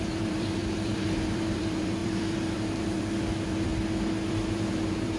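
A steady hum with one constant low tone over an even hiss, unchanging throughout.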